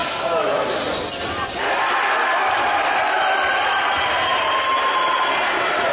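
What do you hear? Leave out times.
Basketball bouncing on a hardwood gym floor during play, with players and coaches shouting and calling out in an echoing gymnasium.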